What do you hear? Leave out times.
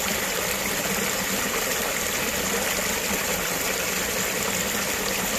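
A brook running: an even, unbroken rush of flowing water.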